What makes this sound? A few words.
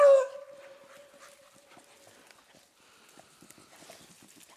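beagle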